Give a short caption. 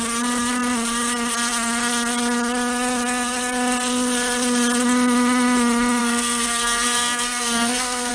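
Housefly buzzing in flight: a steady wingbeat hum with a slightly wavering pitch.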